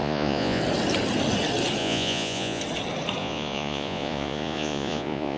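Steady rushing of a river, with a fainter, higher hiss over it that cuts off about four and a half seconds in.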